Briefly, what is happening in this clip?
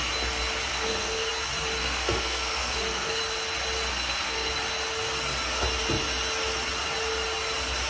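Vacuum cleaner running steadily, its motor whine holding one pitch with slight wavers.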